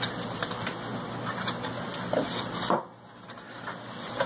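Light tapping and handling sounds as butter is taken out of its cardboard box on the kitchen counter, with one sharp knock about three seconds in.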